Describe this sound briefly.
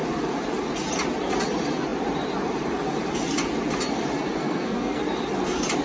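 Automatic L-sealer shrink wrapping machine running over a steady hum.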